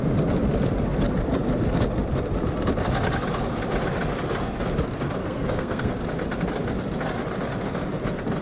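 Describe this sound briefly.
Wooden roller coaster train running along its track, its wheels rolling on the rails without a break, heard from a seat on board.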